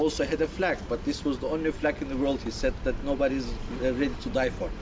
the only flag nobody wants to die for
LIMINAL ZONES, Nikosia, 5-7 Nov 2008.
Mete Hattai on a city tour through the northern (turkish) part of Nikosia about the foundation of the Cyprus republic in 1960
Nicosia Municipality, Κυπριακή Δημοκρατία